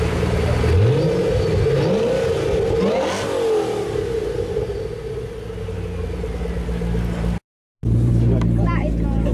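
Ford GT's supercharged V8 idling, revved several times in the first few seconds with the pitch rising each time, then settling back to a steady idle. A short dropout near the end, after which an engine idles steadily under crowd voices.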